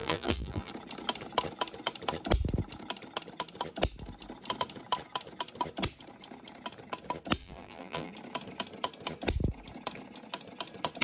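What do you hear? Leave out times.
Jacobson Bullseye model hit-and-miss engine running.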